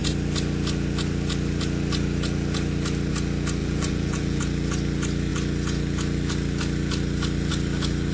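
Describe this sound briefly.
The drive pump runs steadily with a low hum while a Weathertec 10-67 impact sprinkler throws water, its arm making a fast, even ticking over the hiss of the spray.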